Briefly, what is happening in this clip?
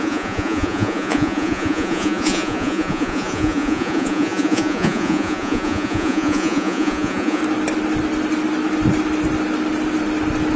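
A steady hum with an even hiss underneath, like a running electric fan, and a few faint clicks.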